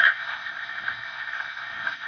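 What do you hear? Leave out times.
Frogs calling in a loud, rapid pulsing trill.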